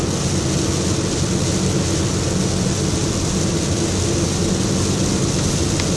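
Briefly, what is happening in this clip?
Interior noise of a vehicle driving on wet pavement in rain: a steady engine and drivetrain drone with a continuous hiss of tyres on the wet road.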